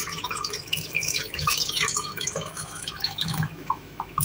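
Coconut milk being poured into a plastic blender jar over beet chunks and yogurt: faint, irregular trickling and small splashes.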